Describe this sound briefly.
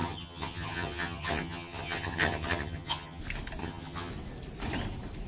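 Scattered light clicks and knocks of electrical PVC conduit and a plastic bend being handled and fitted together.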